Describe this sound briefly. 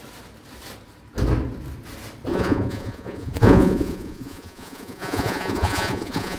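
Irregular knocks and thuds with crinkling and rustling, as of objects being handled and set down.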